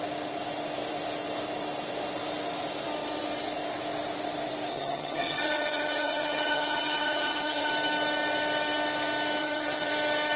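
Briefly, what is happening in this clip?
ATC CNC router spindle running steadily with a constant whine while its engraving bit cuts letters into a wooden board.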